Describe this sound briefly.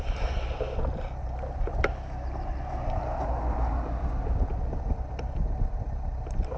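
BMW R 1200 GS boxer-twin engine idling steadily in neutral, with wind buffeting the microphone.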